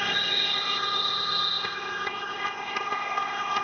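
Gym scoreboard buzzer sounding one long, steady blast of about four seconds, signalling the end of the game.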